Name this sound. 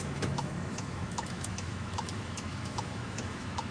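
turn signal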